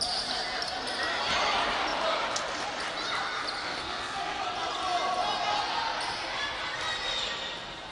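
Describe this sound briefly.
A basketball being dribbled and bounced on a wooden gym floor during play, with players and coaches shouting over it.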